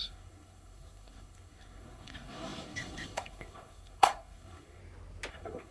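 Handheld EMF meter's steady high alarm tone cutting off just after the start. It then falls faint, with a couple of short soft beeps around three seconds in and a few sharp clicks or knocks, the loudest about four seconds in.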